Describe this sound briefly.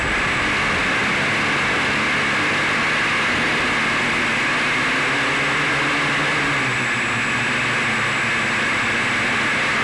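Quadcopter's electric motors and propellers whirring, picked up by the camera on board the craft. The pitch rises and falls with the throttle.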